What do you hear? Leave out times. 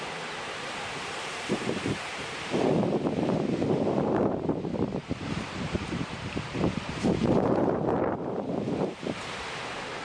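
Steady hiss of wind and light surf.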